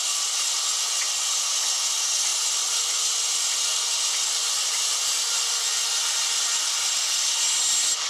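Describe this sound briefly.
Large sawmill band saw with its blade cutting lengthwise through a thick timber: a steady, loud, hissing saw noise.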